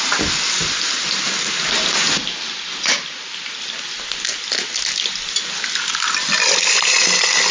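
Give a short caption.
Eggs frying in hot oil in a wok.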